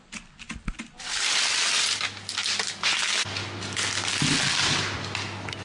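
A plastic bag of potatoes being handled, its plastic crinkling and rustling in two long spells, with a dull thud about halfway through as the bag is set down on a wooden table.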